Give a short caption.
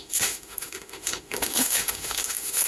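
Thin plastic shrink-wrap being torn and peeled off a deck of game cards.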